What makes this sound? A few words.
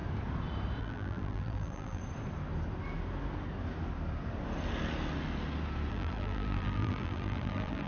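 traffic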